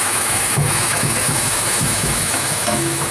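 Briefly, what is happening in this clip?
Hot sugar syrup poured over hot, freshly baked baklava, sizzling with scattered crackles.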